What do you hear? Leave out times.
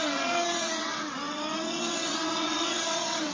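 Several large-scale RC touring cars' small two-stroke petrol engines racing, revving up and down through the corners so their pitch keeps rising and falling.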